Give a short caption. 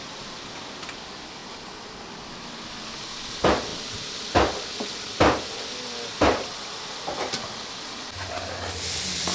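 Metal tongs clink sharply against a steel colander and pot several times.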